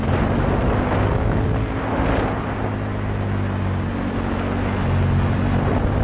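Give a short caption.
Aprilia Tuono 1000 R's V-twin engine pulling hard, its revs climbing and dropping again and again as the bike accelerates and backs off between bends, over a steady rush of wind on the microphone.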